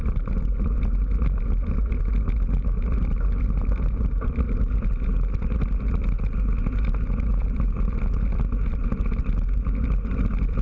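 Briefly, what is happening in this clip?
Mountain bike rolling fast over a gravel and dirt track: a steady, loud rumble of tyres on the ground and wind on the microphone, with no let-up.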